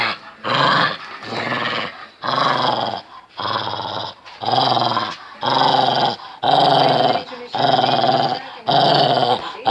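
Small white dog growling in a steady run of short growls, about one a second, as it bites and tugs at an object held in a person's hand: play growling in a game of tug.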